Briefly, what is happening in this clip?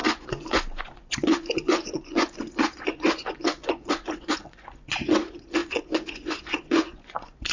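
Close-miked chewing and wet mouth sounds of a person eating spicy beef-brisket yukgaejang with rice.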